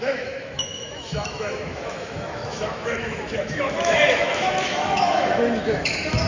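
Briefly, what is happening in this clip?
Basketball game in a gym: a ball bouncing on the hardwood court while players, benches and spectators talk and call out, all echoing in the large hall.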